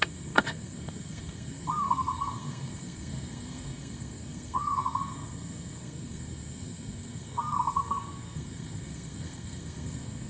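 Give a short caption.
Zebra dove cooing.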